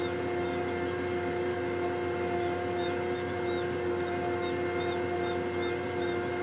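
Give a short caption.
McCormick XTX tractor running steadily under load as it pulls a disc harrow, heard from the cab, a constant drone with a steady whine in it. Faint high squeaks recur irregularly throughout.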